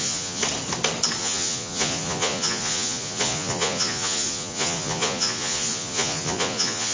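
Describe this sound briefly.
Aluminium foil container-making press running.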